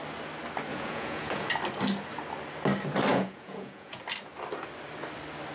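Metal hand tools and chainsaw parts clinking and knocking during hands-on disassembly, with two louder knocks about two and a half seconds in. A steady low hum runs underneath.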